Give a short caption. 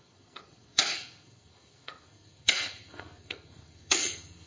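Hammer blows on a steel pipe used as a drift over the drive pinion of a Nissan Diesel truck differential carrier.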